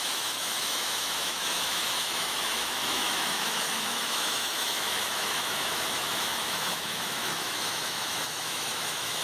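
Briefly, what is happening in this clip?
Heavy rainstorm: a steady, dense hiss of rain pouring onto the road and pavement.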